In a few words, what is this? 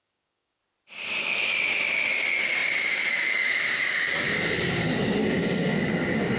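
jet engine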